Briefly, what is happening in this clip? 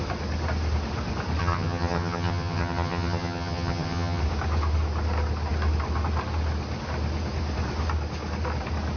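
Concrete mixer's engine running steadily with a chugging, knocking note as the drum turns.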